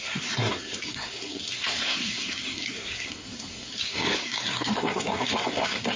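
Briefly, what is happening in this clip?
Running water splashing in cupped hands as a man washes his face and hands, with uneven splashes and drips. A few sharp knocks stand out.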